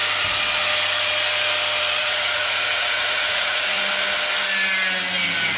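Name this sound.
angle grinder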